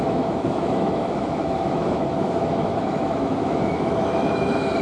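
Container freight wagons rolling over the rails, a steady rumble and clatter of wheels on track as the train pulls away. Faint high whining tones join near the end.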